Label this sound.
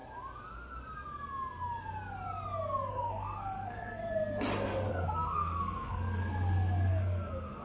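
siren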